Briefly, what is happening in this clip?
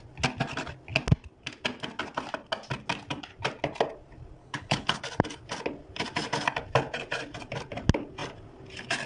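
Thick freezer frost being scraped off with a plastic scraper.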